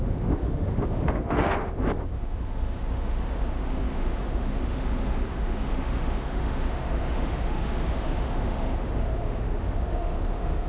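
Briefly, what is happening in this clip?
Steady low rumble of the Raja car ferry's engines under way.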